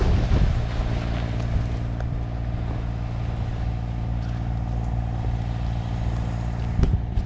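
A tractor engine running steadily at an unchanging pitch, after a rush of wind dies away in the first second. A few short knocks come near the end.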